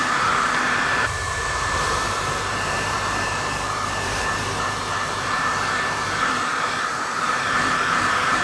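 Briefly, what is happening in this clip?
Hair dryer running steadily: a constant rush of blown air with a thin high motor whine over it.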